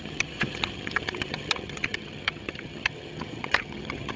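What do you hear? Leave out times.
Brown floodwater of the Loup river in spate rushing steadily, with rain falling in irregular sharp ticks close by.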